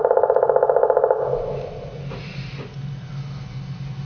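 Recording of an ivory-billed woodpecker played back: a rapid, even run of pitched pulses, about thirteen a second, lasting just over a second and cutting off with a short echo. A low steady hum follows.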